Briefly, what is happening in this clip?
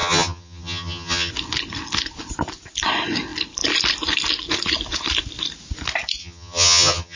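Close-miked eating: wet chewing and mouth smacks of juicy beef short-rib meat, with sips of spicy broth from a spoon.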